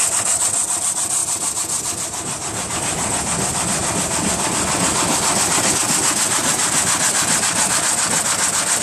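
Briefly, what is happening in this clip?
Historic 1947 horizontal frame saw cutting a log, its single reciprocating blade rasping steadily through the wood with the machine running.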